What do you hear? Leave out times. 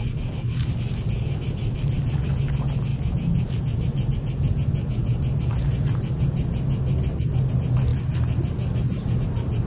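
Insects chirping in a fast, steady pulse, with a low hum beneath.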